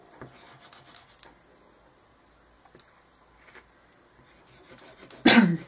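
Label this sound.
rubbing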